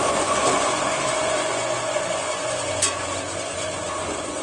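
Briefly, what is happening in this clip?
Band saw starting abruptly and running with a steady hum.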